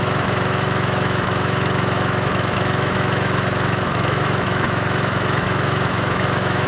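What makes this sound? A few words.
snowblower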